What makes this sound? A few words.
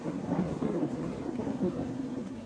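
rain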